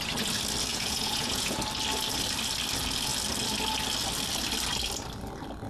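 Thin stream of water from an old Delta kitchen faucet splashing steadily into a stainless steel sink, cutting off suddenly about five seconds in.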